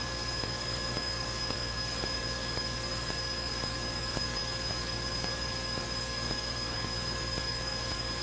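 Steady hiss of a light aircraft's headset intercom feed, with the Cessna 172N's engine and propeller drone faint and steady underneath and a few constant thin whining tones.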